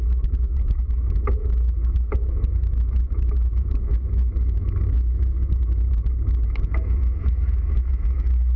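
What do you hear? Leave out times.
Wind buffeting the microphone of a camera on a moving bicycle, a loud steady low rumble, with scattered clicks and rattles from the tyres running over gravel.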